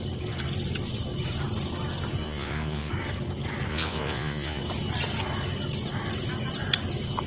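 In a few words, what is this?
eating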